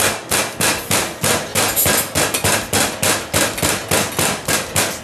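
Flat-headed meat pounder striking a breadcrumbed pork cutlet on a steel tray of breadcrumbs, beating it thin: a steady run of thuds, about three or four a second, that stops near the end.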